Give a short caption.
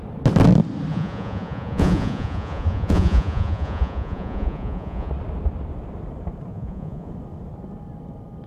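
Aerial firework shells bursting overhead.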